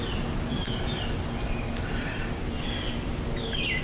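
One sharp snip of bonsai pruning scissors cutting through a Chinese elm twig, about a second in, with a fainter click near the end. Short falling bird chirps and a steady high insect trill sound behind it.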